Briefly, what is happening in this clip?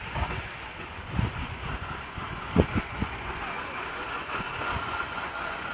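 A vehicle engine running steadily beside a road.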